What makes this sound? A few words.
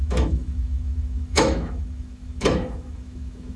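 rotary switch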